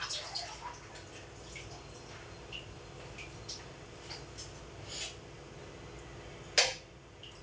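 Water splashing and small clatters from household cleaning out of sight, dying down after about a second and a half, then faint scattered ticks over a steady low hum. A single sharp knock comes about six and a half seconds in.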